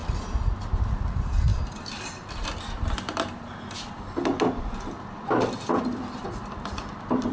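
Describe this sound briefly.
Thin split-bamboo strips clicking, ticking and rustling against each other as they are threaded by hand into the crossed base of a woven fish creel. The ticks come irregularly.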